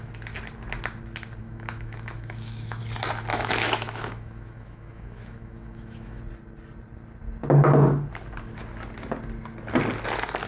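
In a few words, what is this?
plastic bag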